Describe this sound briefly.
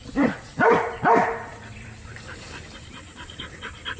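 Hog-hunting dogs barking in bouts of quick, repeated barks separated by quieter pauses.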